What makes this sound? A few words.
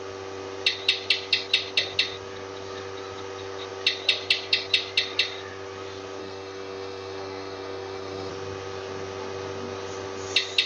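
lizard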